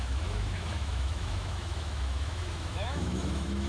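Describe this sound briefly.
A vehicle engine running steadily at low speed.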